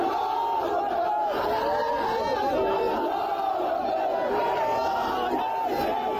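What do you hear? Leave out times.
A large crowd of men shouting protest slogans together, many voices overlapping, loud and unbroken.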